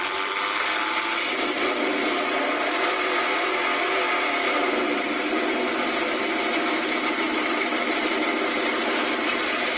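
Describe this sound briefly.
Mud truck engines running hard, a loud, steady motor drone whose pitch wavers up and down.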